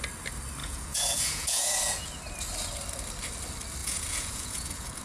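A few small clicks, then two short rasping hisses about one and one and a half seconds in, the second the loudest, as spice is handled and added over a camping kettle of steaming water on a gas stove. A steady low rumble runs underneath.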